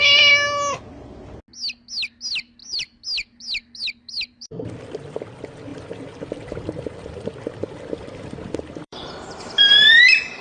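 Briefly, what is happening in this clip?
A run of different animal calls one after another: a quick series of short chirps.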